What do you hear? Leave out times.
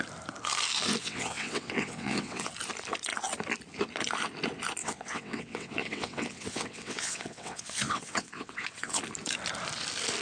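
Crisp breaded crust of an air-fried rolled pork cutlet filled with pollock roe crunching with each bite and chew.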